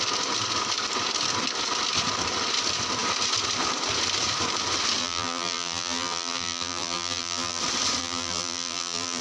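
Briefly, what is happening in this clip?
Small electric tilting-drum concrete mixer running as it discharges wet concrete, with a steady whine from the machine and a continuous gritty rattle of gravel and concrete tumbling out of the turning drum.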